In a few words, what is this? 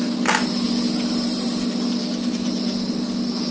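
chocolate bar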